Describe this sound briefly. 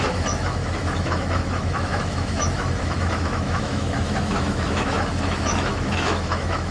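Radio-controlled model bulldozer running steadily as it pushes dirt: a low engine-like drone with dense clicking from its tracks and small stones.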